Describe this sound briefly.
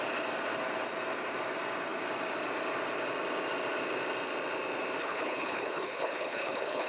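Lagun vertical milling machine cutting a Harley-Davidson panhead's aluminium engine case: a steady scraping cutting noise with a spindle whine.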